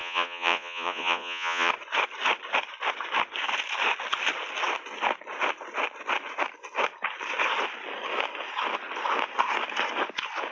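Close-miked crunching and chewing of hard ice chunks layered with milk powder and crunchy mixed berries: a dense, irregular run of crisp crunches.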